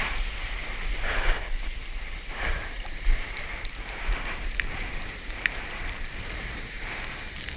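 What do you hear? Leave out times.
Water splashing and sloshing against a surfboard as it is paddled through chop, with a steady low rumble of wind on the microphone.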